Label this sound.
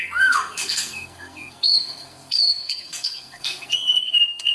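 shama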